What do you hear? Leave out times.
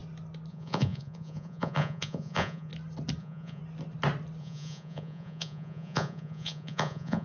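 A chef's knife chopping through a bar of dark chocolate on a plastic cutting board.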